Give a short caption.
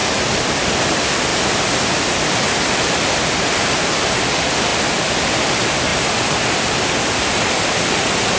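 Whitewater rapids rushing steadily in a river running high after a rise in water level.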